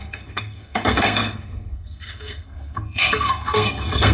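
Metal pressure cooker lid and pot clattering as the inner-fitting lid is worked free, then a metal ladle clinking and scraping against the pot as it scoops cooked chana dal. A few light clinks come about a second in, and a louder run of metal knocks follows a little after three seconds.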